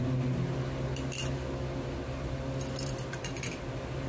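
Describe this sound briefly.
Light metallic clinks of a metal spoon and a gold chain against a ceramic bowl of soapy water.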